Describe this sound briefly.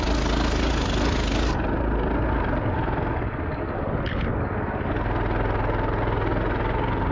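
Pit bike engine running steadily as the bike is ridden through deep snow.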